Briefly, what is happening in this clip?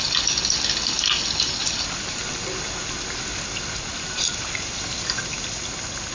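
Kimchi kakiage (vegetable and kimchi fritters) deep-frying in a pot of oil: a steady sizzle with frequent sharp crackling pops.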